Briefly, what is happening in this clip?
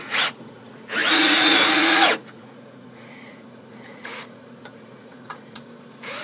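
Ryobi cordless drill driving screws through a steel joist hanger into a wooden joist.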